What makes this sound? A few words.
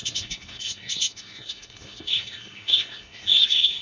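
bird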